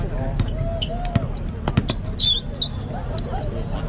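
A basketball bouncing on an outdoor concrete court, a few sharp bounces in the first two seconds, with spectators' voices underneath.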